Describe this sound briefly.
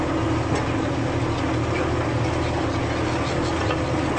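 Valtra Versu T213 tractor's six-cylinder diesel running steadily under load, pulling a five-furrow reversible plough.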